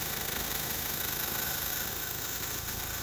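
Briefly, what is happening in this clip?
6 hp single-cylinder diesel engine of a repowered Sears Suburban garden tractor running steadily while the tractor plows snow.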